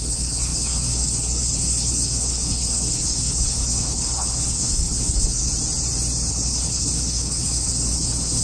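Steady high-pitched drone of an insect chorus, with a brief low rumble about four and a half seconds in.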